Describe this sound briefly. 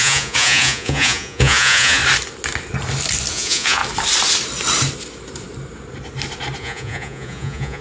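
A cloth and hand rubbing over freshly glued paper layers to press them flat.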